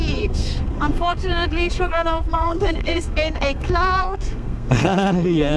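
A person's voice over the steady low rumble of wind and engine noise from a moving motorcycle.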